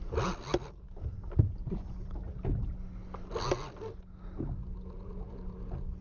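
Boat engine running with a steady low hum, with two short rushes of noise about a half and three and a half seconds in and a few dull knocks between them.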